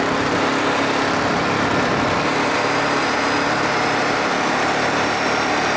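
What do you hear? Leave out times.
Yamaha Grizzly 450 ATV's single-cylinder four-stroke engine running steadily.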